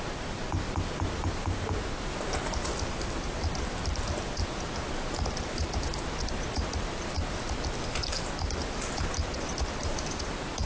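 Typing on an Acer laptop keyboard: a few separate keystrokes about half a second in, then fast, continuous typing that stops shortly before the end.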